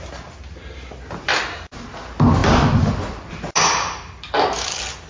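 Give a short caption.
Hand wrench working a rusty leaf-spring hanger bolt on a Chevy squarebody truck frame: a series of irregular metallic clanks and knocks.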